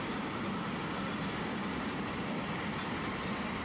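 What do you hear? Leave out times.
Open-top wagons of a PKP Cargo freight train rolling past, their steel wheels making a loud, steady rolling noise on the rails.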